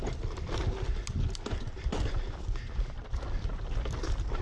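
Bicycle rolling down a bumpy dirt forest trail: a steady low rumble with irregular clicks and rattles as the bike jolts over the ground.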